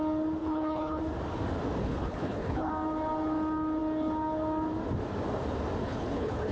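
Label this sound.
train horn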